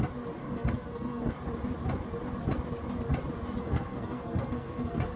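Steady machine-shop motor hum with irregular sharp metallic clicks and knocks, roughly two a second.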